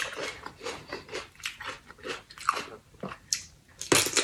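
Raw cucumber being chewed with soft, wet crunches, about three a second. A louder crunching bite into the cucumber comes about four seconds in.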